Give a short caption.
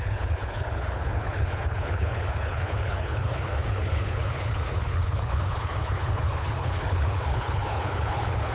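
Boeing 787-8 airliner's Rolls-Royce Trent 1000 turbofans running as it lands and rolls out along the runway: a steady, loud jet noise over a deep rumble.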